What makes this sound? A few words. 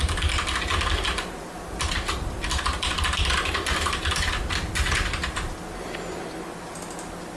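keyboard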